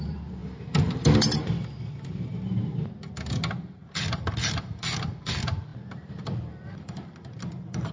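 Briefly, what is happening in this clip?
Scattered metallic clicks and knocks of hands handling a stripped-down Honda CD70 motorcycle's parts.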